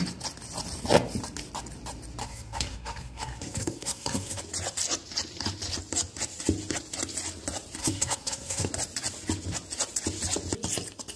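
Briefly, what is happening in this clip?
Cake batter being beaten by hand in a steel bowl: a utensil knocks and scrapes against the metal in fast, unbroken strokes.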